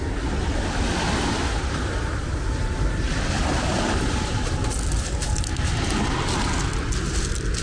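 Small sea waves breaking and washing on a pebble beach, with wind buffeting the microphone as a steady low rumble. The wash swells about halfway through, and a crisp clicking rattle of pebbles comes in over the last few seconds.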